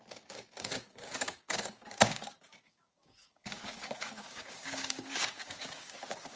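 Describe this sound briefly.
Packing tape on a cardboard box being cut with a blade and pulled off in short, separate scrapes and rips.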